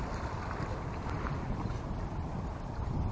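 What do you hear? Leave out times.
Wind buffeting the microphone over lapping water.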